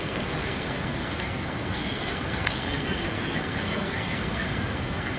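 Outdoor ambience: a steady low rumble with faint bird chirps through the middle, and a few soft clicks of a 3x3 Rubik's cube being turned by hand.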